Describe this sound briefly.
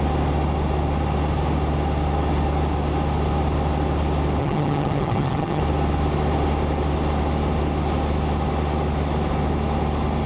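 Cessna 172's piston engine and propeller running steadily, a constant low drone that does not change in pitch or level.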